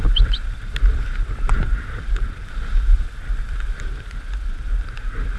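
Dog sled gliding along a packed-snow trail behind a running team: a steady rumble and hiss from the sled on the snow, with wind buffeting the microphone and a few sharp knocks.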